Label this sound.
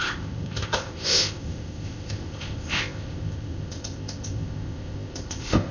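clicks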